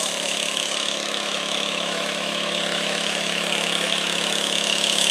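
A 1980 Cub Cadet garden tractor's engine running steadily under load as it drags a weighted stoneboat sled down the pulling track.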